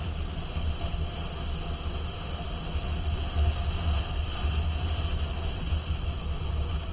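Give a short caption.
Motorcycle running steadily while riding at a constant road speed: a continuous low engine rumble mixed with wind and road noise.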